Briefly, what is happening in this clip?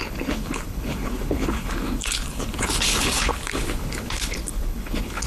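Crisp batter of BBQ Golden Olive fried chicken crunching close to the microphone as the pieces are torn apart by hand and chewed.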